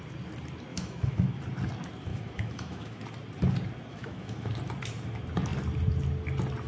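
A hand squelching raw chicken pieces around in a wet marinade in a steel bowl: irregular wet squishes with small scattered clicks.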